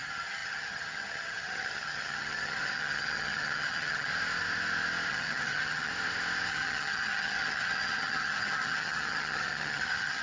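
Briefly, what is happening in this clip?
Side-by-side UTV engine running as the machine pulls away and drives along a snowy trail, growing steadily louder as it picks up speed, with a rising hiss over the engine note.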